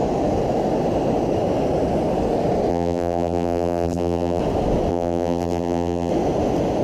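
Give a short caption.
Steady, dull rush of fast river water flowing over and below a weir.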